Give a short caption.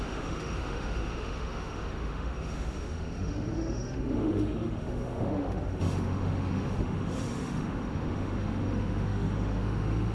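Road traffic with bus diesel engines running, a steady low hum throughout.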